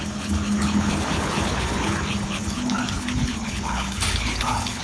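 A dog whimpering, with a few short whines, over a steady low hum.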